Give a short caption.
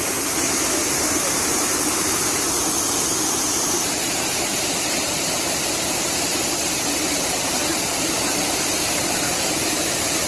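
Artificial waterfall: thin sheets of water pouring down a stepped stone wall and splashing into a shallow pool, a steady rush of falling water.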